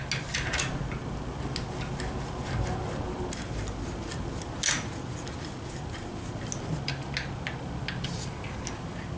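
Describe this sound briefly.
Socket ratchet clicking in short irregular runs, with clinks of metal tools, while a spark plug is turned in the 2012 Honda Civic's cylinder head.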